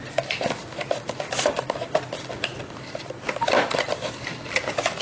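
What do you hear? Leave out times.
Cardboard box and plastic packaging being handled and rummaged through: scattered light rustles and small clicks.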